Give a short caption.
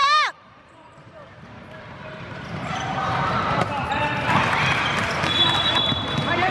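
A basketball game in a large gym: a ball bouncing on the hardwood floor amid spectators' and players' voices echoing in the hall.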